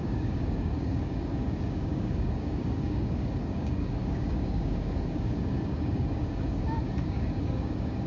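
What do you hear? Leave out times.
Airbus A321 cabin noise on final approach: a steady low rumble of airflow and engines, with faint steady engine tones above it.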